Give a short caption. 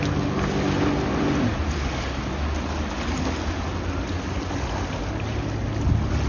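Jet ski engine running at speed across open water, its pitch rising and falling as it goes, over the wash of water.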